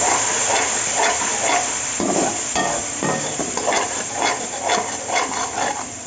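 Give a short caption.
Browned chopped onions sizzling in hot oil with a splash of water in a steel pan.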